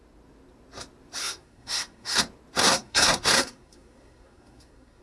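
Seven short scraping strokes of hand work, about two a second, each louder than the one before; the last three are the loudest.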